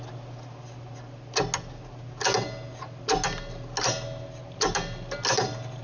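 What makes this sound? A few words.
pinball relay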